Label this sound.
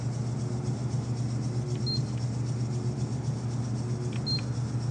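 keypad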